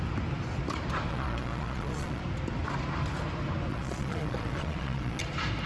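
Tennis rally: sharp pops of rackets striking the ball and the ball bouncing on the hard court, about five in all, the loudest about half a second in, over a steady low rumble.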